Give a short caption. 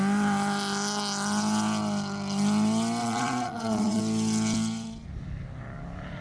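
Rally cars' engines at high revs on a dirt stage, heard in separate cuts. A held, wavering engine note comes first.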